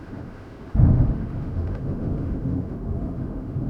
Soundscapes > Indoors
Thunder and Rain Indoors
Thunder then rain in an attic room. Recorded with Zoom H1n.